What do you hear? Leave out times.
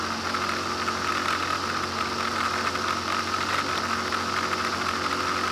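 Light aircraft's piston engine and propeller running steadily at a constant pitch in cruising flight, heard inside the cockpit.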